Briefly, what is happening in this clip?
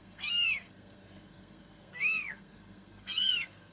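Kitten mewing.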